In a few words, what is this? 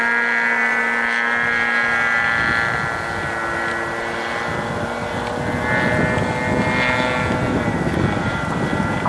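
model airplane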